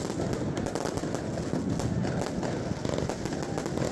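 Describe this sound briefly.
Fireworks and firecrackers going off without pause: a dense run of sharp bangs and crackling.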